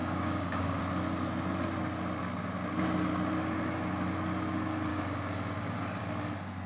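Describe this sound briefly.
JCB backhoe loader's diesel engine running steadily.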